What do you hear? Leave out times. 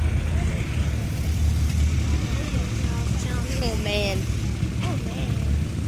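Farm tractor engine running steadily with a low, even hum, under nearby people's conversation.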